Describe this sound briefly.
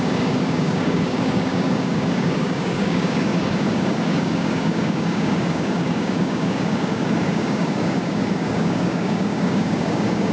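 Rotax 912ULS flat-four engine and propeller of a Zenair Zodiac 601XL-B light aircraft running steadily at cruise power, heard inside the cabin as a loud, even drone over rushing airflow.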